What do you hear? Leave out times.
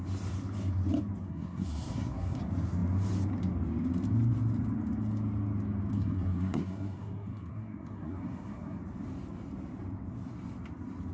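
Steady low rumble with handling noises of half-pint cups and compost being worked.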